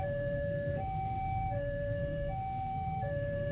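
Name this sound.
level crossing alarm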